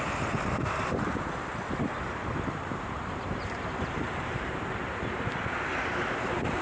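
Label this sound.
jet airliner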